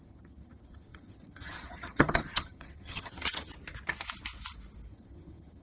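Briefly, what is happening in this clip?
Paper handling: a Post-it note strip peeled up from cardstock and pressed back down, with soft rustles and a few sharp ticks as a plastic ruler is moved aside.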